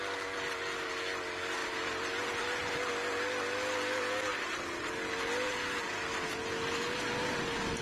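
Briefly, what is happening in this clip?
A petrol brush cutter's engine revs up to a steady high speed, driving a cultivator attachment whose tines churn firm, dry soil.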